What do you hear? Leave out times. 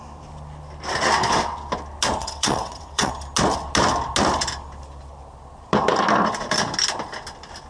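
Hand tools and a hammer knocking and prying the lamp sockets off a fluorescent light fixture's sheet-metal housing: irregular runs of sharp knocks and cracks, with short pauses between the bouts.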